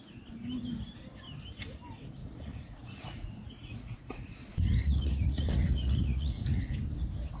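Small birds chirping on and off over faint outdoor background noise. About four and a half seconds in, a louder low rumbling noise starts abruptly and continues.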